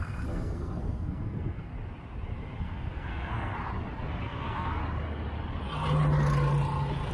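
Wind and road rumble on the microphone of a moving bicycle, with a motor vehicle passing close by about five and a half seconds in, its engine hum the loudest sound for a couple of seconds.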